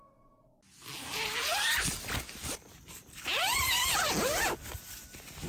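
Tent door zipper being pulled open in a few long rasping strokes. The longest and loudest pull comes a little past the middle.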